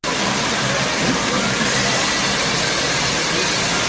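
Steady hiss of background noise, with a faint murmur of distant voices underneath.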